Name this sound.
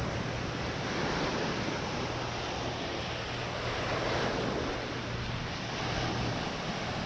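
ocean surf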